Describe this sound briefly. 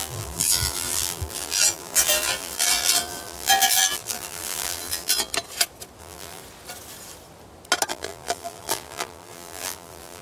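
Metal plates of a flat-pack folding wood camp stove clinking, knocking and scraping against each other as they are slotted together.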